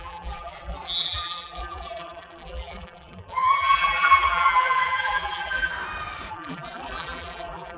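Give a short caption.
Children playing dodgeball in a sports hall: a ball bouncing on the hall floor and indistinct children's voices, echoing in the large room.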